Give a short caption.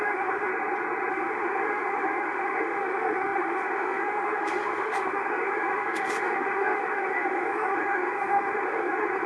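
Homebuilt vacuum-tube 40-meter shortwave receiver's audio output, running on only 12 volts plate and filament: steady, narrow static with faint amateur-band voices under it.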